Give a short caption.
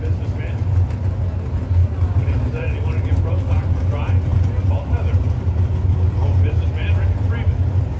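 NHRA Pro Stock drag car's naturally aspirated V8 idling with a steady, loud low rumble, with indistinct voices over it.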